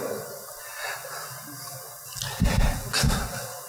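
A near-silent pause. About two and a half seconds in come a few short, low thumps with sharp clicks on the handheld microphone, three or four in just under a second: handling noise or breath pops.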